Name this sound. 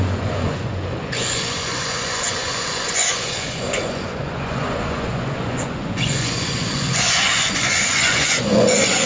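angle grinder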